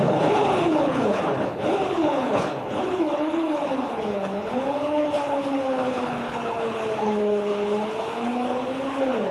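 A motor running at changing speed, its whine sliding slowly up and down in pitch throughout, over a rough noisy floor.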